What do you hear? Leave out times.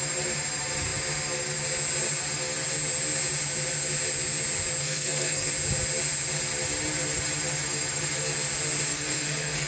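Multirotor drone's electric motors and propellers humming steadily as it holds position in a hover, with several held tones.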